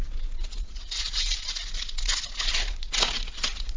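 A Topps Chrome trading-card pack's foil wrapper being torn open and crinkled: faint rustling in bursts, with a sharper crackle about three seconds in.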